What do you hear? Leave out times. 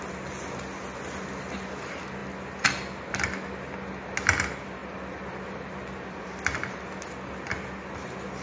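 Spatula pressing and turning a paratha on a flat tawa.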